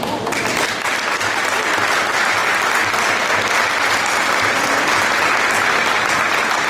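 Audience applauding, starting about half a second in and keeping up steadily.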